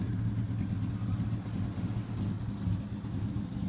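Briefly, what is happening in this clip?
Bugatti Type 35's 2-litre straight-eight engine, fed by two Solex carburettors, idling steadily with a low, even note.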